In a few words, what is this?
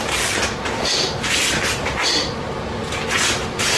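karate practice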